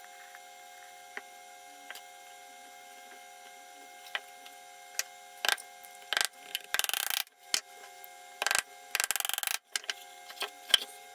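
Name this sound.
hammer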